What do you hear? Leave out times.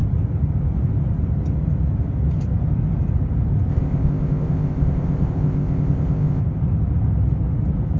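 Airliner cabin noise in flight: a steady low rumble of the jet engines and airflow, without change.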